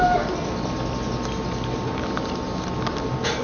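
Pork stew broth boiling in a pan, a steady bubbling and popping with a few small ticks, one a little louder near the end, over a steady faint hum.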